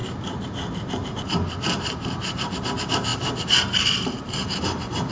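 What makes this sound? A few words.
gasket scraping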